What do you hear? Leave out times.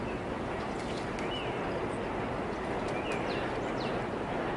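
Steady rushing water in a sea otters' pool, with a few faint short high chirps and light clicks scattered through it.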